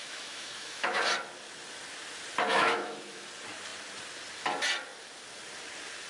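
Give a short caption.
Chicken, peppers, onions and mushrooms sizzling on a Blackstone steel flat-top griddle.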